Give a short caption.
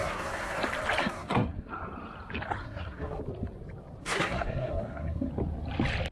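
A hooked northern pike thrashing and splashing at the surface beside a kayak.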